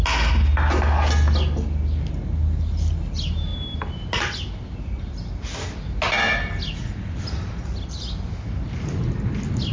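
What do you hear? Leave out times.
Occasional bird chirps, with a few short knocks and handling noises from a wooden spoon and hands working a raw turkey.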